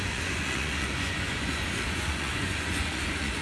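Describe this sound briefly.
Freight train cars (covered hoppers and tank cars) rolling past on steel rails. It is a steady, loud rumble with the clatter of wheels over the track, and a faint high ringing rides on top.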